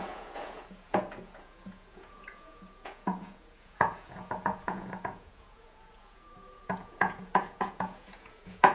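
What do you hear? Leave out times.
Wooden rolling pin rolling out pastry dough on a wooden tabletop: runs of quick knocks and clacks as the pin is pushed back and forth and set down, with short pauses between.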